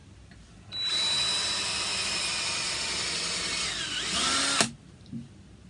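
Cordless drill boring a pilot hole into a wooden board: it starts about a second in, runs steadily for nearly four seconds with a brief dip in pitch near the end, then stops abruptly. A single small click follows.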